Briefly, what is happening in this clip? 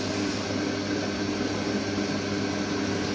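Front-loading washing machine in its wash phase: the motor hums steadily as the drum turns and tumbles soapy laundry through the water, with a few brief clicks along the way.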